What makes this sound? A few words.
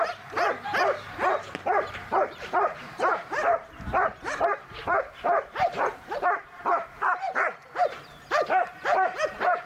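dog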